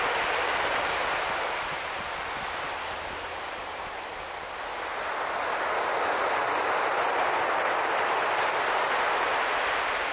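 Surf washing on a beach: a steady hiss that ebbs and then swells again over several seconds, with no firework bangs heard.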